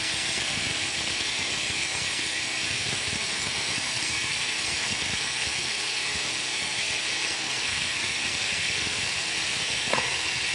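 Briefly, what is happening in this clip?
Automatic curbstone chamfering and grinding machine running, its motor-driven grinding heads working the edge of a granite curb: a loud, steady grinding noise.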